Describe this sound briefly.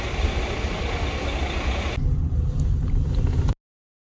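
Diesel engine of a touring coach idling steadily, with voices in the background.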